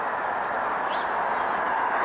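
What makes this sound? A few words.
bird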